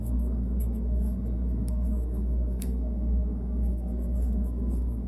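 Fingers rubbing and turning rusty 8mm Mauser cartridges: a faint scratchy handling sound with a light click of metal about two and a half seconds in, over a steady low hum.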